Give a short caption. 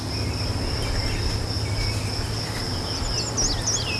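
Crickets chirping.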